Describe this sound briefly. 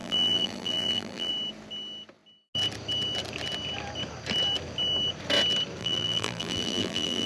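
Electric actuator legs of an EZ Lift truck-topper lift running as they lower the topper.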